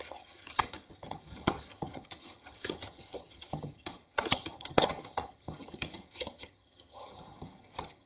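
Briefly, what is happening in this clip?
Bone folder rubbing along the score lines of cardstock as it is creased and folded, with paper rustling and irregular light clicks and taps of card and tool against a cutting mat.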